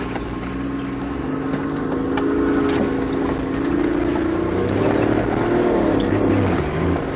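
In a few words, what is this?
car engine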